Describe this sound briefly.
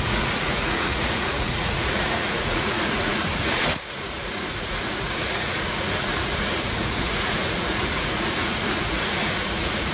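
A hissing jet of pressurised water spray washing the dirt-clogged fins of a truck's air-conditioning evaporator coil.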